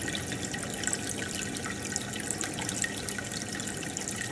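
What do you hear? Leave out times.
Aquarium aeration bubbling steadily: a stream of air bubbles rising and breaking at the water surface, with a fine continuous patter and a deeper gurgle now and then.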